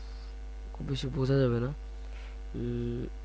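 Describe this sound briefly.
Steady low electrical mains hum on the recording.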